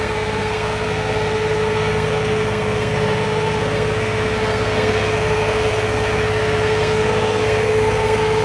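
Small John Deere tractor's diesel engine running steadily under heavy load, dragging a tillage implement through loose soil with the rear wheels slipping for lack of weight. A steady whine sits over the engine throughout.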